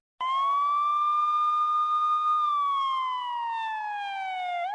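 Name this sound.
siren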